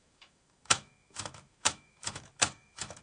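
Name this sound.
typewriter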